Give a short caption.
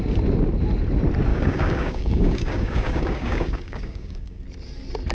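Wind buffeting the GoPro's microphone over the rumble and clatter of a Trek Remedy 9 mountain bike rolling fast down rocky sandstone trail, with scattered sharp rattles.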